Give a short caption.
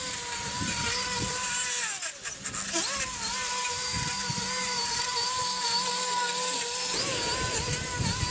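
Battery-powered electric lawn equipment running: a steady high motor whine that wavers slightly in pitch, over a rushing hiss.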